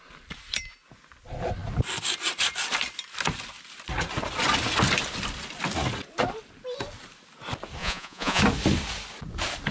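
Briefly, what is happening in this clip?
Dead branches being grabbed and dragged through dry leaf litter: irregular crackling and snapping of twigs with rustling leaves, and several louder cracks.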